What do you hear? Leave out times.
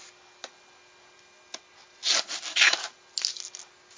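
Aerosol spray can of primer hissing as it sprays a steel bracket.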